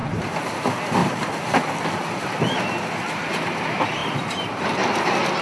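Water sloshing and splashing around a close-packed flock of mute swans, with wind noise on the microphone and a few sharp knocks about a half, one and a half and two and a half seconds in.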